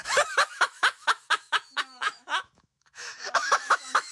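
A person laughing in a fast run of short, high-pitched bursts, about five a second, breaking off briefly about three seconds in and then starting up again.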